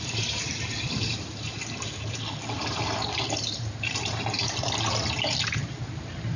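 Water poured from a jug into a metal pot of soaked red kidney beans, splashing and bubbling as it fills, stopping near the end.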